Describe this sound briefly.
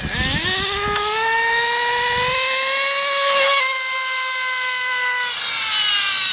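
Nitro-powered RC buggy engine at high revs.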